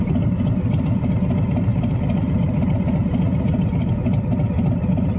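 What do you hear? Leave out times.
Harley-Davidson FXDR 114's Milwaukee-Eight 114 V-twin running steadily at low speed, heard close up from a camera mounted on the bike.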